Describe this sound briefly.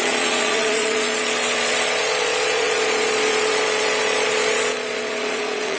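Gravity-feed paint spray gun hissing steadily as it lays clearcoat on a car, over a steady machine drone with several held tones.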